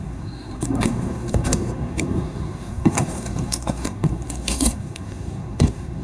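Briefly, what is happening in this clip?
Scissors and packing tape on a cardboard box being cut and worked open: a scatter of short, sharp snips and clicks at irregular intervals, with light rustling of tape and cardboard between them.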